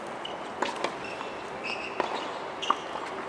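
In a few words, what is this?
tennis ball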